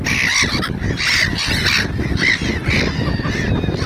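A flock of black-headed gulls calling: a quick series of harsh cries, one after another, over a steady low rumble.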